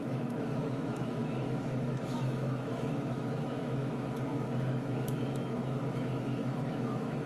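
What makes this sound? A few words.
background hum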